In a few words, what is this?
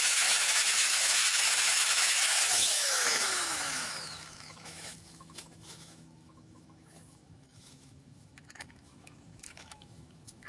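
power drill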